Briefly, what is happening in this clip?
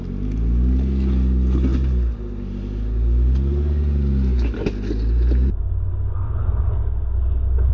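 Jeep Wrangler engine revving up and down in bursts as it crawls over rock ledges.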